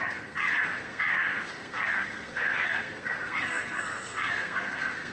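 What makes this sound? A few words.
crow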